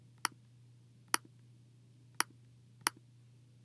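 Computer mouse button clicking four times, each click a little under a second apart, placing the points of a curve line. A faint steady hum sits underneath.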